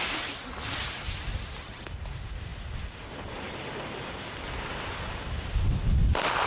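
Funke Titanschlag Blau F2 firecracker: its blue pre-burner hisses for several seconds, then the titanium flash charge goes off with one very loud bang about six seconds in.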